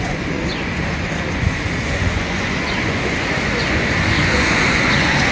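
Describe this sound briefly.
Outdoor street ambience: wind rumbling on the microphone over a steady hum of distant traffic, with a few faint high bird chirps.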